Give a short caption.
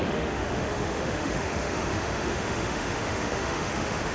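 Steady rushing of a rocky mountain stream's rapids and small cascades.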